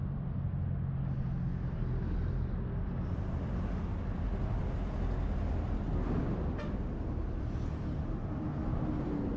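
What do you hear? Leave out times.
Road traffic and wind noise heard from a moving bicycle: a steady rumble.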